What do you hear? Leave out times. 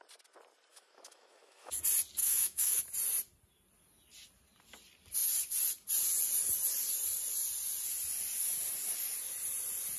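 Compressed-air gravity-feed spray gun hissing as it sprays basecoat paint.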